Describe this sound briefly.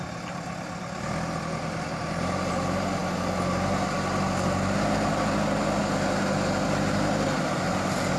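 JCB 3DX backhoe loader's diesel engine working as the front loader bucket pushes and lifts soil.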